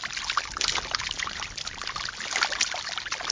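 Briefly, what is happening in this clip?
Many catfish stranded in shallow muddy water, flapping and wriggling: a dense, irregular patter of small wet splashes and slaps.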